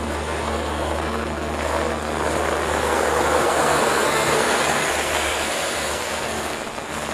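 Passenger train running through at speed: steady rumble and clatter of coach wheels on the rails with a low hum, loudest about two and a half to four and a half seconds in as the rear luggage brake and generator car passes.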